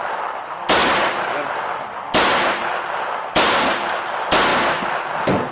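Four single pistol shots fired at a steady pace, about a second to a second and a half apart, each dying away in a long echo over the range.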